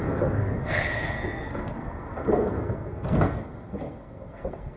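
Knocks and rattles of a fishing rod and reel being handled in a small metal boat: several sudden bumps, with a short high whir about a second in.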